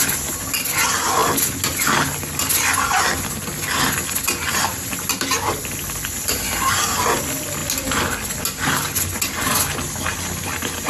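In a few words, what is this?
stirring pan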